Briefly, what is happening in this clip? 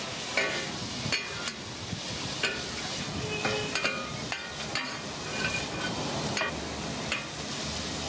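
Beef cubes and onion sizzling on a flat-top griddle, with a metal spatula scraping and clacking against the plate as it turns and pushes them.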